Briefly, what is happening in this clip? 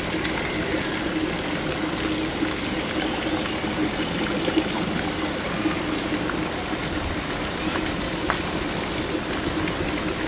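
Steady splashing and trickling of water from fountain jets arcing out of artificial rocks and falling into a pool.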